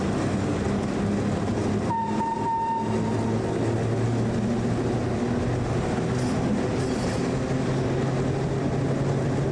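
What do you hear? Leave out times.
FS E.656 rheostatic electric locomotive running with its twelve traction motors, a steady hum over train running noise.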